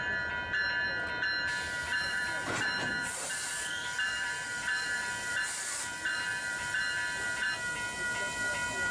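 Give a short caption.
Diesel locomotives of a Metra passenger train and a Canadian Pacific freight idling together with a steady low rumble.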